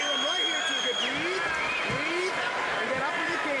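Arena crowd yelling and shouting, many voices overlapping. A long, steady, high whistle sounds over them for about the first second.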